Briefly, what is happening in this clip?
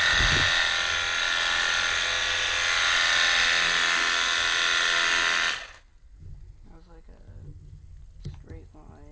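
Cordless battery-powered pressure washer's pump running with a steady whine and the hiss of the water jet through a turbo nozzle.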